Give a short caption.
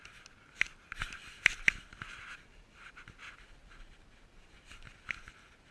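Rubbing and knocking noise from a GoPro worn by a cat as it moves close against weathered wooden boards and past twigs.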